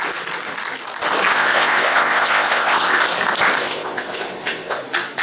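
Audience applauding. The clapping swells about a second in, then thins to a few scattered claps near the end.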